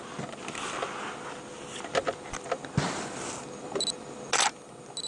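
Camera shutter clicking several times at irregular intervals, the loudest click about four seconds in.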